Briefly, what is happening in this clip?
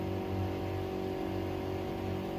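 Boat motor running steadily at trolling speed, with water rushing past the hull.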